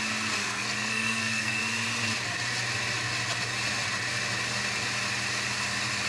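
Countertop blender motor running steadily at speed, grinding roasted tomatoes, chiles and garlic into salsa.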